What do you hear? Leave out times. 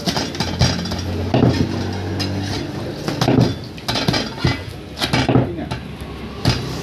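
Flat metal spatula clinking and scraping against a hot iron tawa as parathas are turned, in irregular sharp clacks over a light sizzle of frying.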